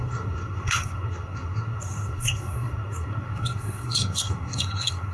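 A few small clicks over a faint low hum: one sharp click about half a second in, then several lighter clicks near the end.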